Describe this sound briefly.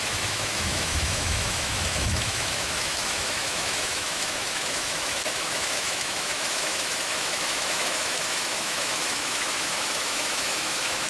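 Heavy cloudburst rain pouring down onto a lawn and a flooded street as an even hiss.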